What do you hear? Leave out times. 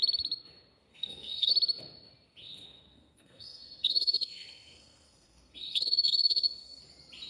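Canary singing.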